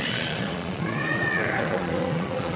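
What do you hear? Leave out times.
Indistinct chatter of visitors echoing in a large museum hall.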